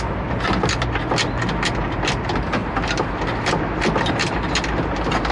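Light, irregular clicking and ticking, a few times a second, as a screwdriver with a T20 Torx bit is worked to loosen a screw inside a car's dashboard side panel. A low, steady hum runs underneath.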